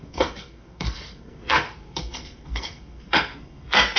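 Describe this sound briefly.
Kitchen utensils and cookware knocking and clinking in irregular strikes.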